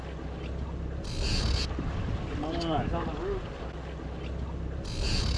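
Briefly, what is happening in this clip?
Fishing reels being worked against hooked fish.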